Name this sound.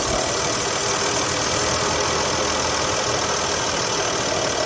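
car engine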